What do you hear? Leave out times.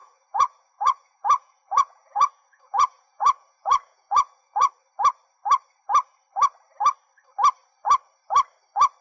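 White-breasted waterhen calling.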